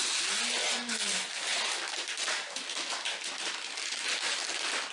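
Tissue paper rustling and crinkling as it is pulled out of gift boxes, a dense run of crackles throughout.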